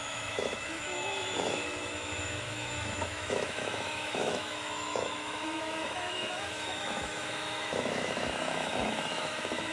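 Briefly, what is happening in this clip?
Electric hand mixer running steadily with a motor whine, its twin beaters whipping condensed milk and all-purpose cream in a stainless steel bowl, with irregular clatter as the beaters touch the bowl.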